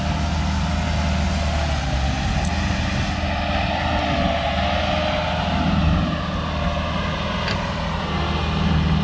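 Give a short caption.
Diesel engines of a Kobelco excavator and a dump truck running steadily in a steady drone, the pitch shifting a couple of times as the engine load changes.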